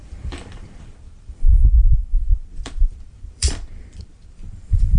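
A small metal blade tip prying under the Cellidor plastic scale of a Swiss Army knife, giving two sharp clicks about three and three and a half seconds in, between dull bumps of hands handling the knife.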